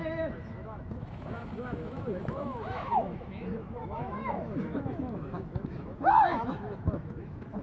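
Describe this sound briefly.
Players' voices calling and shouting across an open field.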